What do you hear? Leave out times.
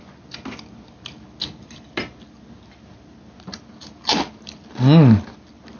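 Close-miked eating: chewing and mouth clicks.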